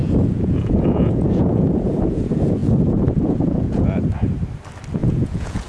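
Wind buffeting the camera's microphone: a dense low rumble that thins out about three and a half seconds in.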